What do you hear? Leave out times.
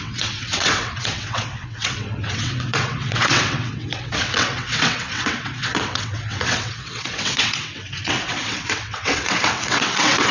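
Brown paper parcel wrapping being pierced, torn and crumpled by hand.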